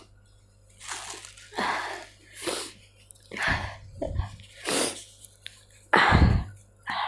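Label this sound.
person crying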